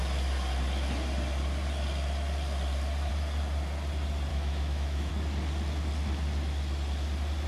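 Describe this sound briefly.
Diesel engine of a loaded heavy truck running with a steady deep rumble as it pulls slowly uphill.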